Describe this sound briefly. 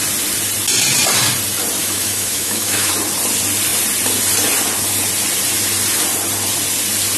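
Steady sizzle of masala frying in a steel kadai as boiled chickpeas are tipped in and stirred with a slotted steel spatula.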